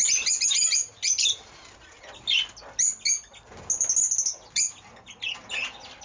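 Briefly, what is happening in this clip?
A mixed flock of budgerigars and zebra finches chattering and chirping, with wing flaps among the calls.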